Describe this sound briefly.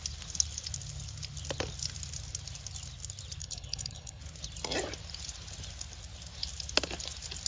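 Pakora batter deep-frying in hot oil in a wok.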